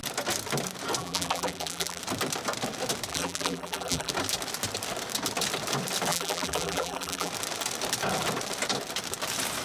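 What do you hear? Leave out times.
Hail and heavy rain pelting a vehicle's roof and windshield: a dense, irregular clatter of small sharp hits over a steady hiss of rain.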